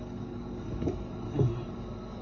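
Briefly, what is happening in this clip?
Dishware clinking.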